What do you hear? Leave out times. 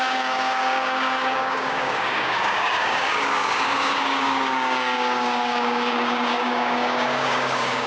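Engines of several Porsche sports cars lapping a race circuit. The overlapping engine notes rise and fall continuously as the cars accelerate, lift off and pass.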